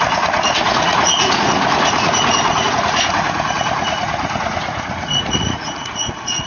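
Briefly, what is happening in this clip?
Small farm tractor engine running with a rapid, even train of firing pulses.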